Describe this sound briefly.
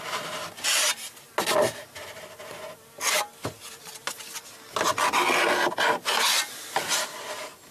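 Dough scrapers scraping and knocking on a floured wooden cutting board while bread dough is cut, turned and shaped by hand: irregular rubbing scrapes broken by short sharp taps.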